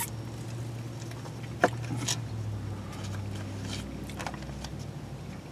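Steady low hum in a car cabin, with a few faint short clicks and a sip through a drinking straw near the start.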